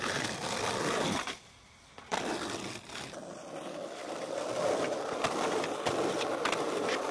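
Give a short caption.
Skateboard urethane wheels rolling on rough concrete and asphalt, with repeated sharp clacks and slaps of the board hitting and landing. The runs are broken by several abrupt breaks, and the last stretch is one long steady roll across asphalt.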